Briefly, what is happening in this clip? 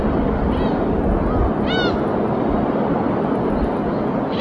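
Steady surf and wind noise on a sandy beach, with a bird giving short, harsh, crow-like calls several times.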